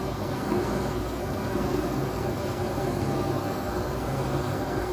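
Jewellery CNC engraving machine running steadily as its spindle-mounted cutter engraves grooves into a gold bangle tube on the rotary axis; a constant mechanical hum with a thin held tone.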